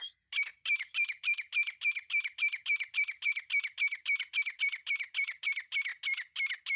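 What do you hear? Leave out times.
Grey francolin (desi teetar) calling.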